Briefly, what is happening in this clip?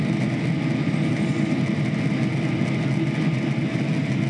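Cabin noise of a Boeing 777-300ER climbing after takeoff, heard from a window seat beside the wing: a steady loud rush of airflow and drone from its GE90-115B turbofan engines.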